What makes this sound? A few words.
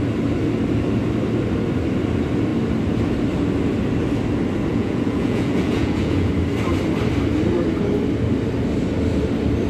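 subway train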